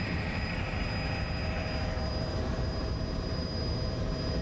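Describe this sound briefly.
Helicopter in flight heard from inside the cabin: a steady loud engine and rotor noise with several steady tones and a thin high whine.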